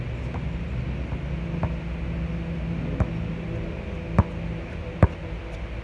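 A basketball knocks against an outdoor court and hoop in about six separate impacts, the two loudest in the second half, over a steady low hum.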